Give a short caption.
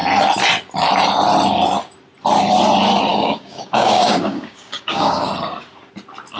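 Puppies growling in play while tugging on a bicycle tire.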